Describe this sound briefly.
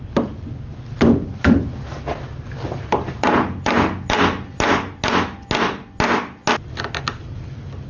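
Metal clinks and knocks of a three-jaw lathe chuck being fitted onto the spindle flange and its bolts tightened with a wrench.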